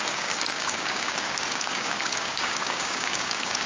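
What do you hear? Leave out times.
Steady rain-like patter, a dense crackling hiss of many small drops.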